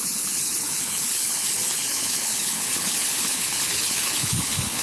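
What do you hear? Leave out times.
A ride-on miniature live-steam locomotive venting steam.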